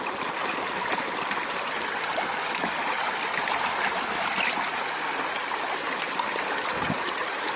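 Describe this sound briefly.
Shallow river water running steadily over rocks and through a small gold-prospecting sluice box, with a few light knocks now and then.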